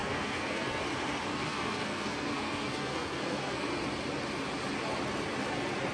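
Model freight train's flatcars rolling past on the track: a steady rolling noise of the wheels on the rails.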